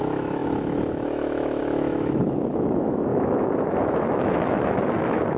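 Motorcycle engine running steadily as the bike moves off; about two and a half seconds in, wind rushing over the helmet-mounted microphone takes over and grows louder as it picks up speed.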